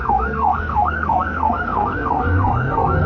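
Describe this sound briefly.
Police cruiser siren in fast yelp mode.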